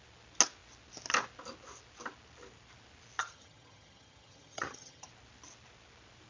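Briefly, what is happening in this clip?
Light clicks and taps of small plastic toys being handled, a toy bucket and toy horse moved about by hand.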